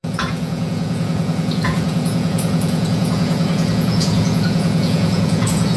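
A steady low mechanical hum, slowly getting louder, which drops out for about half a second near the start. A faint knock comes about one and a half seconds in.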